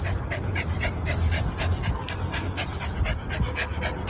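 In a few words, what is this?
dog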